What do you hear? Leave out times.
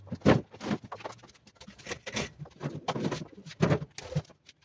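Domestic pigeons cooing repeatedly in a loft, mixed with short knocks and scrapes as cardboard nest boxes are handled on wooden shelves.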